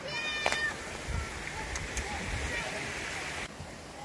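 Mountain stream rushing as a steady hiss, with a short high-pitched cry just after the start and faint distant voices.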